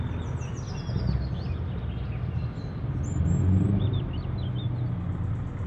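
Diesel engine of a Scania truck tractor running low and steady as the truck rolls slowly by. Short bird chirps come over it, mostly in the first four seconds.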